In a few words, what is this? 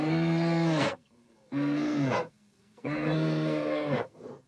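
animal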